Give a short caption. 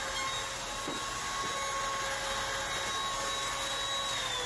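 Handheld wood router with a round-over bit running at a steady high whine while it rounds off the sharp edges of a 1.5 by 1.5 inch strip of scrap board, with a few sharper bursts as the bit bites into the wood.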